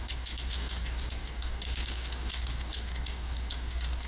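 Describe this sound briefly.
Typing on a computer keyboard.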